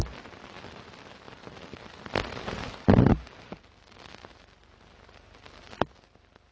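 Scratchy old-film soundtrack noise behind a film-leader countdown: a steady hiss full of crackles and pops, with a few sharp clicks and a louder thud about two and a half seconds in. A short beep sounds at the very end.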